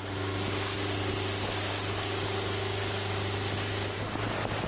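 A wooden motorboat's engine running steadily under way, a low even drone, with water rushing along the hull and wind on the microphone.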